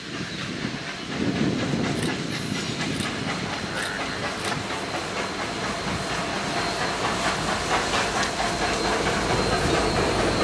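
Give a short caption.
CP 2816, a 1930 H1b class 4-6-4 Hudson steam locomotive, approaching with its steam hiss and running noise growing steadily louder.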